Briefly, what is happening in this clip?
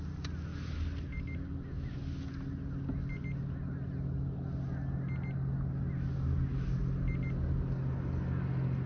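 Kayak's drive motor running steadily while under way.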